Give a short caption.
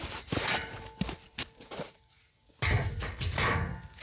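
Irregular knocks and thunks of rocks and a drain grate being worked into place.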